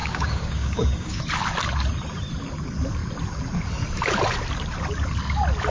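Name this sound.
water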